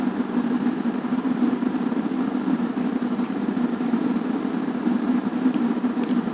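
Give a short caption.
A faint, steady low hum with an even hiss over it, unchanging throughout, like the drone of a fan or appliance in a room.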